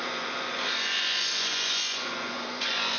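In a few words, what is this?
power sander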